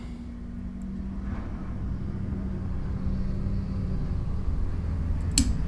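Low steady rumble with a faint hum that stops about four seconds in, and a single sharp click near the end.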